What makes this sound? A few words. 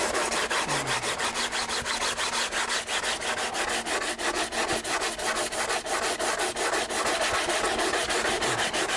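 sandpaper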